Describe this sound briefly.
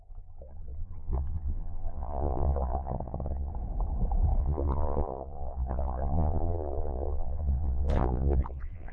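Surf and wind on the microphone.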